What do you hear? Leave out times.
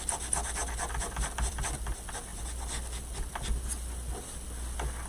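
Posca paint marker scratching over a small cutout piece in quick back-and-forth strokes as it colours it in.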